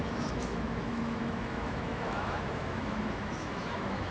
Community day in front of the church. (Evangel. Kirchengemeinde Neu-Tempelhof)